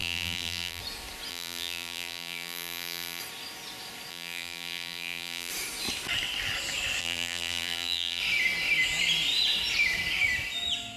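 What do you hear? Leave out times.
Outdoor woodland ambience.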